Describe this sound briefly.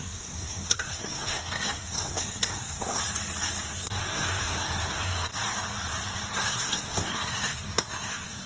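Chilli chicken sizzling in a metal kadai as a slotted metal spatula stirs and tosses the chicken pieces and vegetables in the thickened sauce, with frequent clicks and scrapes of the spatula against the pan.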